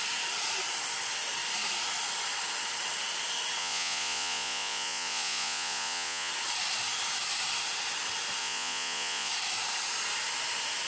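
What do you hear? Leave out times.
3-in-1 hot air brush (a combined dryer, straightener and volumiser) running steadily as it is drawn through damp hair: a continuous rush of blown air with a faint steady motor whine.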